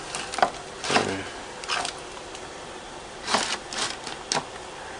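Spice jars and shakers being handled: a scattering of short clicks, taps and brief rattles as containers are picked up, shaken and set back on a shelf.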